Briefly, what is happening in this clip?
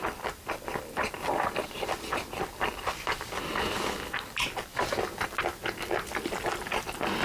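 Close-miked eating of japchae, Korean stir-fried glass noodles with beef and vegetables.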